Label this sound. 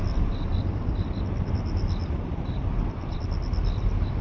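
air release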